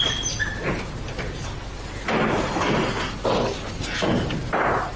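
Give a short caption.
Shuffling, rustling and soft knocks of people rising and moving off.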